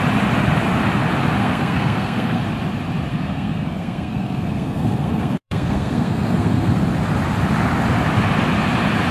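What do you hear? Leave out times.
Ocean surf breaking.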